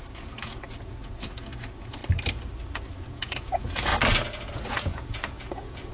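Light metallic clinks and rattles of a faucet's braided metal supply lines and their fittings being handled and fed through the faucet's mounting nut. There are scattered small clicks throughout and a louder cluster of rattling about four seconds in.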